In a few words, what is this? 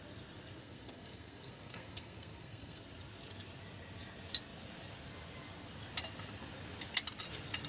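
wrench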